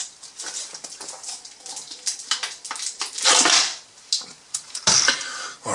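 A man drinking water from a plastic bottle: faint swallowing, and the plastic crinkling, loudest about three and a half seconds in. About five seconds in, a thump as the bottle is set down on the wooden table.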